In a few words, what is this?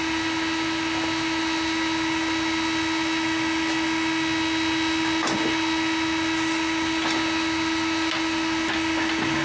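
3D printer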